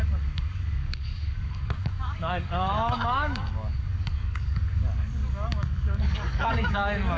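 A volleyball rally on sand: a string of sharp single smacks as the ball is hit by hands and arms, with players shouting about two seconds in and again near the end, over a steady low rumble.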